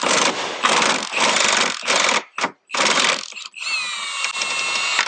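Cordless impact driver with a T50 Torx bit hammering in several short bursts on a seat belt retractor bolt. About three and a half seconds in it spins freely with a whine that drops in pitch and then holds, as the loosened bolt runs out.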